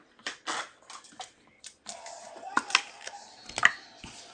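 Trading cards and packs handled on a table: a run of short rustles, slides and light taps, the two sharpest a little under three and four seconds in.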